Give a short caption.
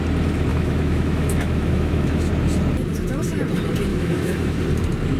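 Steady low engine and tyre rumble of a car driving along, heard from inside the cabin.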